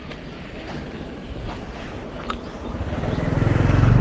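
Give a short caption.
Engine of a passing motor vehicle.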